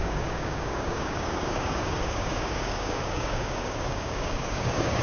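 Sea waves breaking and washing over a rocky, boulder-strewn shore: a steady hiss of surf, swelling a little near the end.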